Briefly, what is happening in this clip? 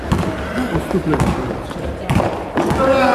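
A basketball bouncing and being dribbled on the court floor during a game, with a ball-bounce knock every so often. Players and onlookers call and shout in the hall throughout.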